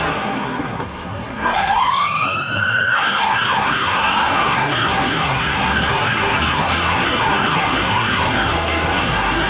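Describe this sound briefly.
Police car siren switching between fast yelp sweeps and a slow rising wail.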